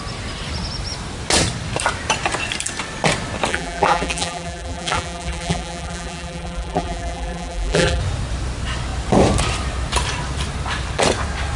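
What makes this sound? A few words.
wood chopping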